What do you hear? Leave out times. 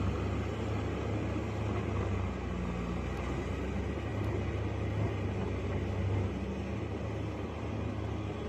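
Kubota M6040SU tractor's diesel engine running steadily as it pulls a rotavator through a flooded, muddy field.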